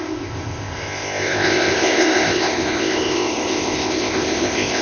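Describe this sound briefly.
A CC206 diesel-electric locomotive running past, its engine drone mixed with wheels clacking over the rail joints.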